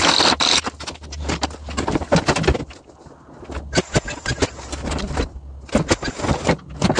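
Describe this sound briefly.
Work noise from fitting fibre-cement shake siding against a wall.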